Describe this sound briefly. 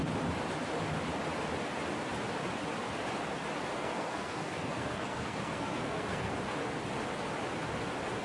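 Steady rain falling, an even hiss throughout.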